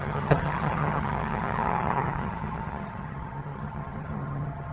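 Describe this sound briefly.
Inside a Hyundai car.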